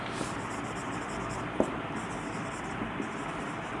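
Marker pen writing on a whiteboard in short scratchy strokes, with one sharp tap just under two seconds in.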